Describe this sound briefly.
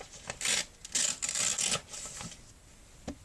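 Paper handled and torn by hand.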